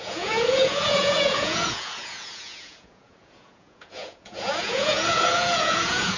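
Electric drill with a twist bit boring two holes through a wooden board, one after the other. Each burst of motor whine lasts two to three seconds and wavers in pitch as the bit cuts, with a short pause between the holes.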